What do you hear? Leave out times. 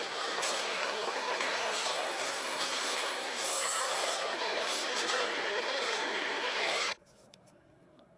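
A long freight train of loaded flat wagons passing close by, its wheels clattering over the rail joints with brief high squeals.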